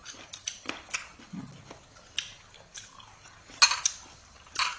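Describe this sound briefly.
A person eating by hand: biting and chewing, with clinks and scrapes against a plate and a glass bowl.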